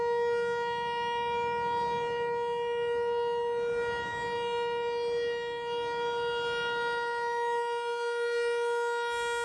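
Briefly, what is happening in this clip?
American Signal T-128 rotating electromechanical storm siren sounding its steady alert signal, one unchanging pitch held throughout. Its loudness swells and fades slightly as the horn turns.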